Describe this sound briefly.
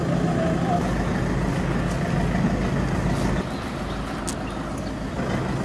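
A motor vehicle engine rumbling steadily, with voices mixed in.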